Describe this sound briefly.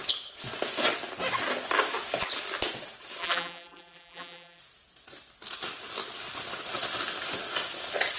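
Bubble wrap and plastic packaging crinkling and tearing as a parcel is unwrapped by hand, with a steady run of crackles.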